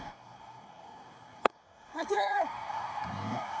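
A single sharp crack of a cricket bat striking the ball, a little over one and a half seconds in, in an otherwise quiet stretch.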